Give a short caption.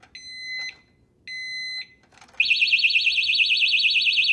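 Kryptonite Kryptolok 6A alarm disc lock on a motorcycle brake disc being jostled.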